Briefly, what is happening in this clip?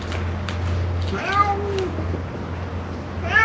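Feral cats meowing, the crying of hungry cats begging for food.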